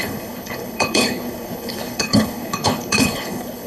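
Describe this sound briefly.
Metal spoon stirring cooked tapioca pearls and sugar in a glass bowl, clinking and scraping against the glass at irregular moments. Some clinks ring briefly.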